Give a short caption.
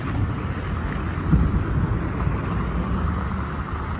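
Car traffic passing on a slushy, snow-covered street: tyres hissing through wet slush and engines running, swelling and fading as each car goes by.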